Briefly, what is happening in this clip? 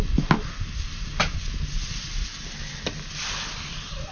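Millet-flour dhido being stirred in a pot of boiling water, with a steady hiss and a few sharp knocks scattered through.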